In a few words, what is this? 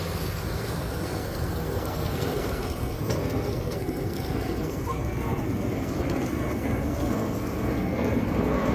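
outboard motor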